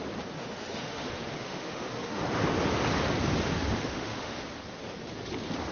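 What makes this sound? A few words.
ocean waves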